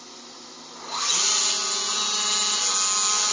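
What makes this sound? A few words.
electric motor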